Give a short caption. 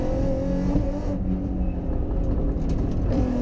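Rally car engine heard from inside the cabin, accelerating hard through the gears: the pitch climbs, drops back at each upshift and climbs again.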